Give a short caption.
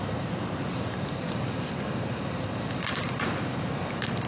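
A few sharp clicks and snips from dissecting instruments working on a pigeon carcass in a metal tray, over a steady low room hum.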